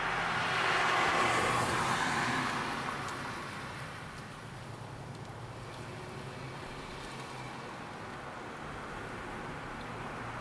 Allentown, PA, USA - North Eastern Side of Campus
A partly cloudy day. The temperature was just above freezing. A good amount of traffic covered up the bell of 3pm from Muhlenberg College's Haas building.